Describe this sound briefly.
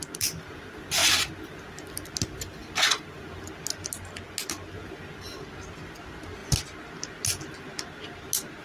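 Small plastic Lego bricks being handled and pressed together, giving faint, irregularly spaced sharp clicks and snaps.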